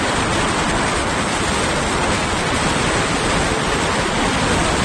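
Steady wind noise buffeting the microphone of a motorbike riding along at speed, an even rush with no clear engine note in it.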